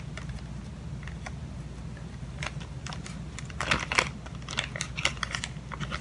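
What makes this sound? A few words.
plastic bag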